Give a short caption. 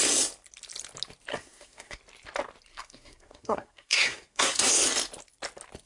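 Close-up mouth sounds of eating noodles and shrimp.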